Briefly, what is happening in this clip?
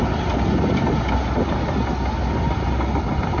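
Shantui DH17C2 crawler bulldozer's diesel engine running under load, with its steel tracks clattering as it pushes soil and weeds. Part way through the sound changes abruptly to a steadier, lower drone.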